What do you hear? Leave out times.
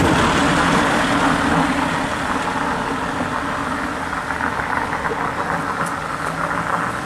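A van driving past close by on the road.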